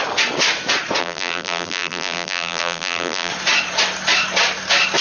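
Steam engine running, its exhaust steam chuffing up the smokestack in an even rhythm of about four beats a second.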